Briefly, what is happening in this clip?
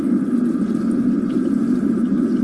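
Kitchen sink faucet running steadily, its stream pouring over hair being rinsed and splashing into the sink.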